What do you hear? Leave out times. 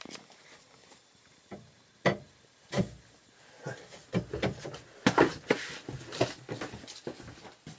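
Handling noises at a wood-burning cookstove.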